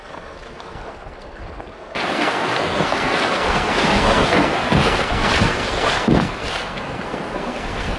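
Water rushing and splashing around a canoe, with wind buffeting the microphone. It is quieter at first, then jumps suddenly louder about two seconds in and carries on with uneven surges.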